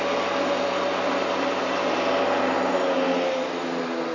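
Multico TH3 thickness planer running idle with no timber fed in: a steady electric motor and cutter-block whir.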